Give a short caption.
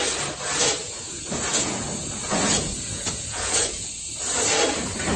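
Sanding block with fine 320-grit sandpaper rubbed back and forth by hand over the filled corner of a fiberglass trunk lid: faint, repeated scratchy strokes under light pressure, feathering the filler edges for primer.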